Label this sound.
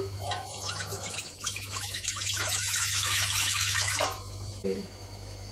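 pouring water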